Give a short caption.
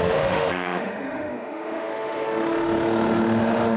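Tuned 130cc automatic racing scooters' engines running at high revs as scooters pass through a corner.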